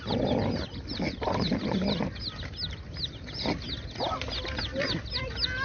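A chick peeping steadily, short high falling cheeps about three a second, over dogs and puppies chewing and slurping food from a metal bowl. A hen clucks near the end.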